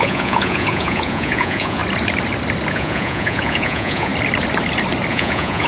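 Stream water trickling steadily, with many small scattered drips and ticks and a short click right at the start.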